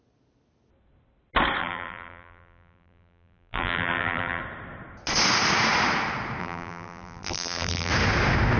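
Tannerite explosive target set off by an AR rifle shot, the detonation heard again and again: sudden loud booms about two seconds apart, each fading over a second or two, growing louder toward the end.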